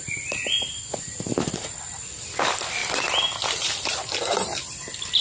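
Forest ambience: short rising bird chirps over a steady high insect drone, with scattered clicks and a sharper snap a little before halfway. Near the end a bird calls several times in quick succession.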